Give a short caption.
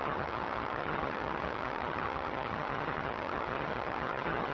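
Airflow rushing and buffeting over the onboard camera's microphone of a Mini Talon RC plane in flight, a dense crackling rush that swells and eases as it banks, with a faint steady tone of the electric motor underneath.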